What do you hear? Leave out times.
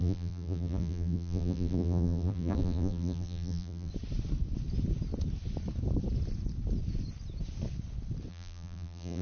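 Wind rumbling on the phone's microphone, swelling and dropping, with rustling of grass and scattered light footsteps as the person walks along the creek bank.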